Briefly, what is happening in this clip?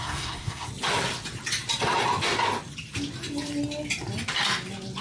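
A utensil stirring and scraping against a stainless steel mixing bowl of wet pancake batter, in spells of rapid clinking with short pauses between.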